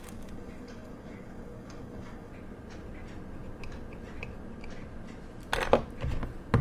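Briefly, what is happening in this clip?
Small clicks and taps of watchmaker's tweezers and fingers working on a tiny quartz watch movement in a metal movement holder.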